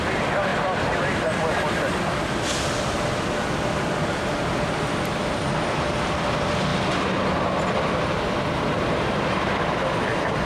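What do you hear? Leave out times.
Steady rumble and hiss of airliner jet engines at taxi power, mixed with road traffic hum.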